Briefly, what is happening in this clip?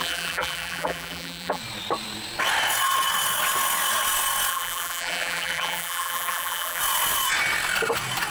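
Handheld electric circular saw running and cutting through teak timber, a steady motor whine with cutting hiss.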